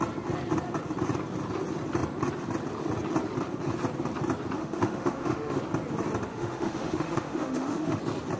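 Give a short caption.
A small engine running steadily at a constant pace.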